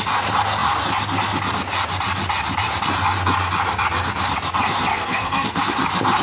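Red colored pencil scribbling rapidly back and forth on paper, colouring in an area with quick, even scratchy strokes.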